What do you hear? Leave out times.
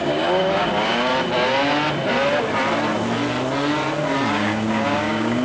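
BMW 325iX autocross car's engine revving hard, its pitch climbing and dropping again and again as the car drifts sideways through a bend.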